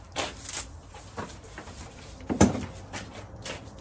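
Magnetic mesh screen door pushed open and falling closed, its magnet strips clacking as the two halves snap back together: a string of short clicks, with one louder thump about two and a half seconds in.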